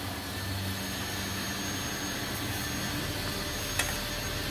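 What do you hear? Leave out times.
Pot of water boiling on a gas burner, a steady low rumble.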